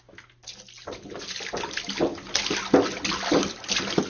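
Water pouring from a jug. It starts faintly and builds up about a second in into a steady pour with uneven surges.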